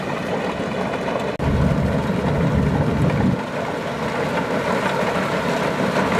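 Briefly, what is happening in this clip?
Kubota DC-95 GM combine harvester running steadily with its diesel engine and machinery going.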